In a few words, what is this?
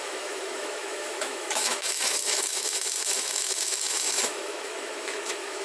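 welding arc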